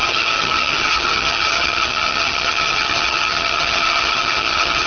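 Yurikamome rubber-tyred automated guideway train running on its concrete guideway, heard from inside the front of the car: a steady running noise with steady high whining tones over it.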